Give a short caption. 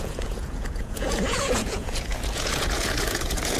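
Zipper and rustling of a thermal food-delivery backpack being opened and its contents handled, a run of irregular scrapes and crinkles, while checking whether a drink inside has spilled.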